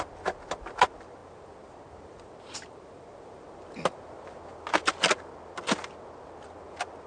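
Digging in dark earth and stones: about a dozen short, sharp, irregular knocks, several in quick clusters, over a faint steady background hiss.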